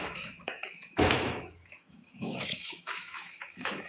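Irregular bursts of rustling and handling noise, such as a plastic carrier bag being carried, with a brief faint high squeak about a second in.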